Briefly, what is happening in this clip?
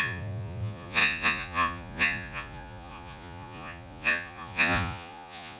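Steel knife and fork clinking and scraping against a plate while cutting food, in irregular sharp clicks and short scrapes.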